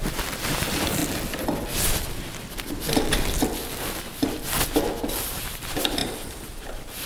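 A metal bar clamp being fitted and tightened by hand, clamping an aluminium bar to a wooden bench top: scattered clicks, knocks and scrapes of metal on metal and wood.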